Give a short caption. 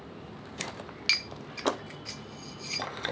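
Steel workshop parts clinking and ringing against each other as a bushing is handled on a sprocket.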